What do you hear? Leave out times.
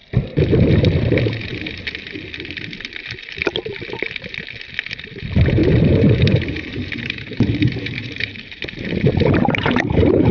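Underwater recording of a diver's breathing.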